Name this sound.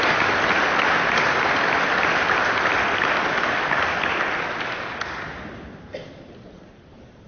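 audience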